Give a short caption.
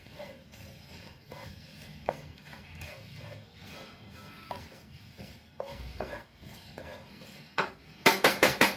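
Wooden spatula scraping and stirring poppy seeds as they dry-roast in a nonstick pan, a soft steady rubbing.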